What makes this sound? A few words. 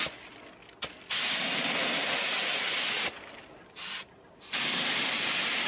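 spray gun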